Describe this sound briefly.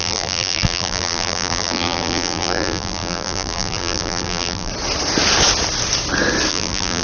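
Door zip of a Quechua Quick Hiker Ultralight 2 tent being undone by hand, with the quiet rustle of the polyester flysheet door being pulled back.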